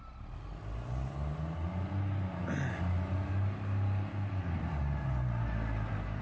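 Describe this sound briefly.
Concrete mixer truck's diesel engine revving up and pulling hard under load, in low range, as it climbs a steep wet lawn.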